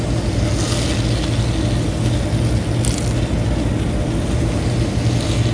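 Steady low machinery hum, with short hisses of hose-fed foaming coil cleaner sprayed from a wand onto an aluminium-finned condenser coil, about a half and two and a half seconds in.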